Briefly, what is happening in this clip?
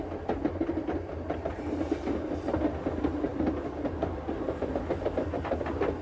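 Schynige Platte rack railway train running up the mountain line, heard from on board: a steady low rumble with frequent irregular clicks and knocks from the wheels and track.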